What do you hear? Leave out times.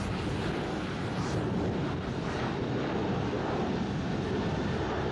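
Jet airliner engines running, a steady, loud rush of noise with no clear pitch.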